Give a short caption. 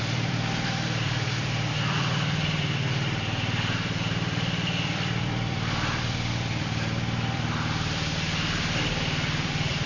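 Gasoline power trowel's small engine running steadily while it works the fresh concrete slab, with a hum that holds an even pitch.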